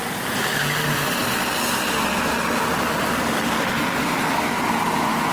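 Vehicle engine noise that grows louder about half a second in and then holds steady, with a low hum and a fainter higher whine.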